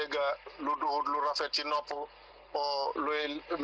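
Speech only: a voice talking steadily, with a brief pause a little past halfway.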